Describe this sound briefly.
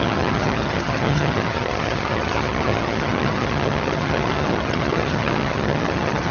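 Heavy rain falling steadily on trees, leaves and pavement: a constant, even hiss of rain.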